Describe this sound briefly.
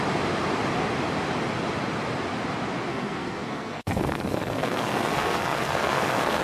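Steady rushing of a high-pressure water jet discharging from a dam outlet, fading a little.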